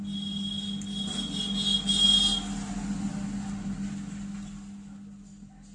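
A steady low motor hum that fades away over the last second or two, with a shrill high squeal from about half a second in until about two and a half seconds in.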